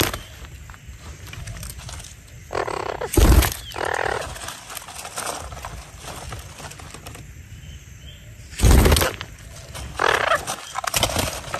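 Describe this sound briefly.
Several loud, separate knocks, with harsh bird calls and noisy scuffling between them.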